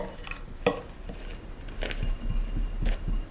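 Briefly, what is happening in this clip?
Metal offset spatula scraping and smoothing soft chocolate buttercream on a cake, with a soft smearing sound.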